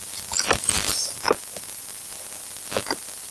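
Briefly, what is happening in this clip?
Computer keyboard typing.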